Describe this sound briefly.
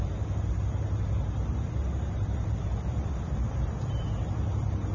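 Steady outdoor background noise: a low rumble with a faint high hiss, unchanging throughout.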